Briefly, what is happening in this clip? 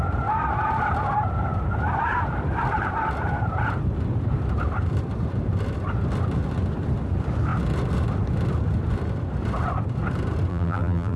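Blizzard wind blowing hard and steadily, a deep rumble of gusts with a hiss of driven snow.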